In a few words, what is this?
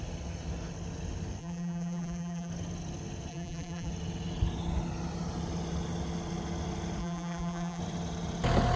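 engine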